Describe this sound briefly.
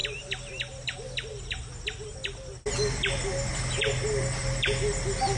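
Evening nature soundscape.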